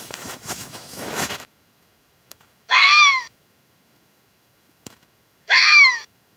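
Fox calling: two short, high-pitched calls about three seconds apart, each falling in pitch and lasting about half a second. A rustling noise runs through the first second and a half.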